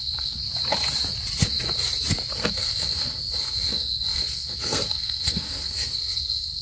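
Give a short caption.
Steady high-pitched insect chorus, a continuous shrill trill, with many scattered sharp clicks and crackles over it.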